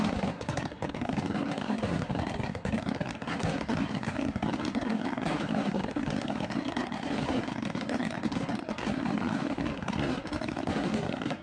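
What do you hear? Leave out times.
Daytime aerial fireworks bursting overhead: a continuous, dense barrage of rapid bangs and crackling that never lets up.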